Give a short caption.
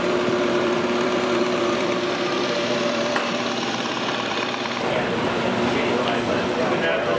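Microgreen harvesting machine running.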